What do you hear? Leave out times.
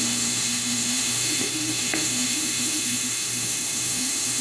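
Bathroom sink faucet turned on, with a thin stream of water running and splashing into the basin.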